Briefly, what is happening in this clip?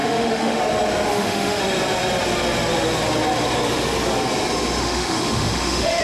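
A five-car BART train pulling into an underground station and braking to a stop: rumbling and wheel noise grow louder, and a steady whine slowly falls in pitch as the train slows.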